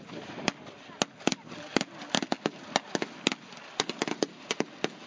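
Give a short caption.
Blank gunfire at a battle reenactment: ragged, scattered rifle shots throughout.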